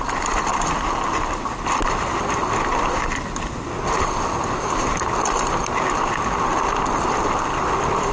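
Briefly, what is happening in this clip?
Haibike Sduro mountain bike rolling fast downhill over a rough forest dirt trail: steady tyre and rattling bike noise with sharp knocks over bumps.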